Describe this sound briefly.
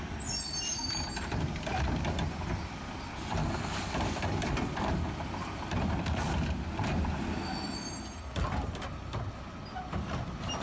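Front-load garbage truck fitted with a Curotto-Can cart arm working a street: its diesel engine runs throughout, and its air brakes hiss several times as it stops and pulls away between carts.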